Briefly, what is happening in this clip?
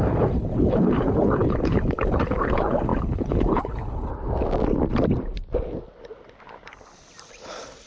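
Splash as an action camera plunges into lake water.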